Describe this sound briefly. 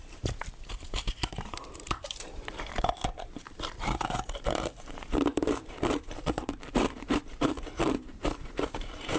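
Close-miked crunching and chewing of frozen basil seed ice, a dense, unbroken run of sharp cracks, mixed with ice pieces scraping in a plastic bowl.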